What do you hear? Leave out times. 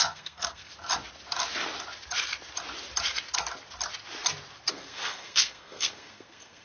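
A 1/2-13 bottoming tap being worked back out of a freshly threaded hole in a steam-engine cylinder casting, giving a run of small clicks and scrapes.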